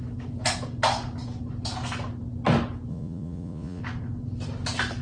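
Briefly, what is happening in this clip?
A run of short clicks, taps and rustling knocks, about a dozen.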